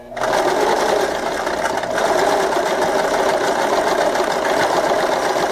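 Domestic electric sewing machine starting about half a second in, then running steadily at speed as it stitches bias binding onto fabric.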